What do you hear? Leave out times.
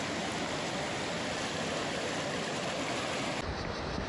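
Steady rushing of a shallow, rocky creek flowing over stones.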